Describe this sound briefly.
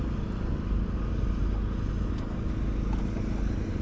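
Wind buffeting the microphone over a low rumble of water and boat, with a faint steady hum and a few sharp ticks scattered through.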